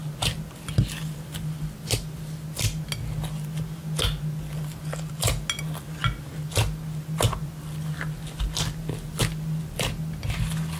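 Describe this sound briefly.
Clear slime being squished and kneaded by hand as crushed black makeup powder is worked into it: irregular sharp wet clicks and pops, over a steady low hum.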